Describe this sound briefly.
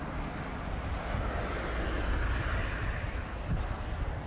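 Steady rush of road traffic passing on the adjacent road, heard from a moving bicycle.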